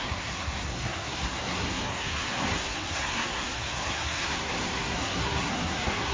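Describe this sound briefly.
Öxarárfoss waterfall and the Öxará river rushing.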